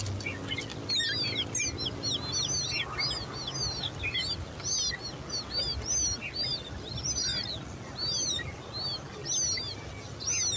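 Common babbler nestlings begging at the nest as an adult feeds them: a rapid run of thin, high chirps, several voices overlapping.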